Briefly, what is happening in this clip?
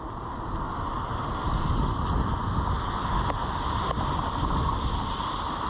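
Steady wind buffeting the microphone of a bicycle rider, over the hiss of bicycle tyres rolling on rain-soaked pavement.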